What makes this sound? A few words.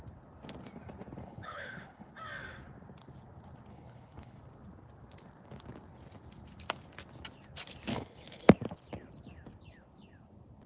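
crow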